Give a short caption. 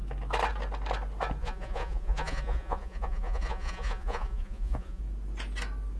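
Irregular light clicks and taps of a screwdriver turning and seating the blade screws of a ceiling fan, over a steady low hum.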